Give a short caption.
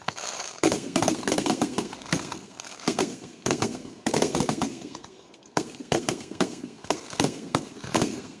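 Aerial fireworks show.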